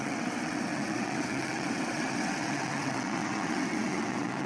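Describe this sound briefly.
Steady mechanical hum of aircraft or ramp machinery running.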